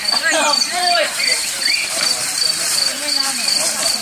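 Background chatter of several young voices, with a short, high chirp repeating evenly about twice a second.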